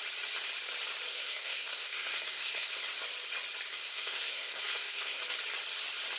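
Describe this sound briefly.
Mutton chunks frying in oil in a non-stick kadai on a gas burner, with a steady sizzle and crackle.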